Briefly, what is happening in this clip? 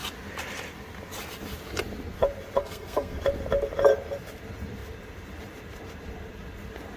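Light metal clicks and clinks as the idler gear of a 1936 Caterpillar RD-4 engine's timing gear train is worked by hand on its shaft and bearing, its teeth knocking against the meshing gears.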